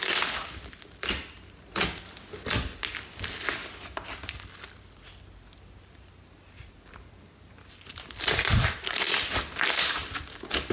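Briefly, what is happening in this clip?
Clear pink slime packed with foam beads and glitter being squished, stretched and folded by hand: irregular bursts of crackling and squelching, with two short quiet pauses.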